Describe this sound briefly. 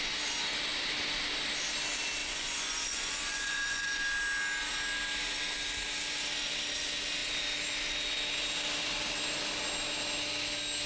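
Table saw running steadily with its circular blade spinning, giving an even hum, while clamped wooden door parts are fed toward the blade for a crosscut to length.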